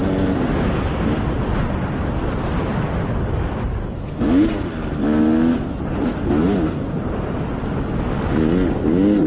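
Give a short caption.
A vehicle engine revving up and down again and again over a steady rushing of wind and ride noise, with bursts of higher revs at several points.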